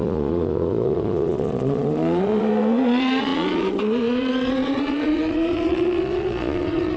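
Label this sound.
motorcycle engine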